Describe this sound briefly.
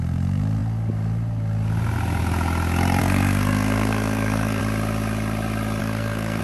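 New Holland 3630 tractor's three-cylinder diesel engine working hard under load.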